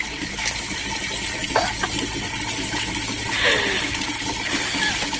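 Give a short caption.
Water from an outdoor wall tap running steadily, the stream splashing down into a watering can.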